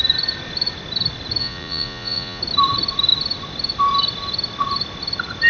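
Kauaʻi ʻōʻō singing: a few short, clear whistled notes in the second half, faint, over insects chirping steadily about three times a second.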